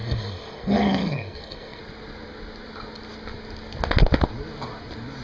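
Blue heeler mix chewing a hard nylon Nylabone. She gives a short, low, falling vocal grumble about half a second in. About three and a half seconds in comes a quick cluster of sharp clicks of teeth on the nylon bone, the loudest sound.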